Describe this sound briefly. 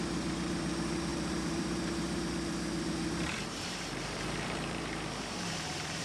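Ford GPA's four-cylinder flathead engine running at a steady idle, a constant drone.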